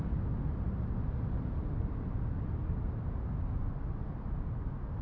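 Steady low rumble of distant city traffic, an even hum with no distinct events.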